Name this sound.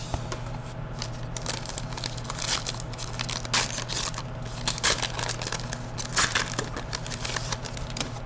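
trading cards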